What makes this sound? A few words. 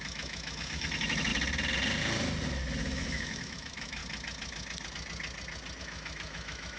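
truck engine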